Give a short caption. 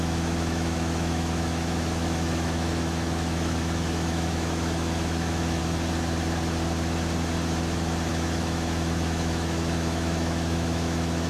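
Cessna 172 floatplane's piston engine and propeller droning steadily in cruise, heard inside the cabin.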